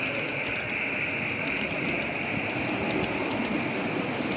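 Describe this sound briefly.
Model railway trains running past on the layout track: a steady whirring of wheels and motors, with light clicks over the rail joints.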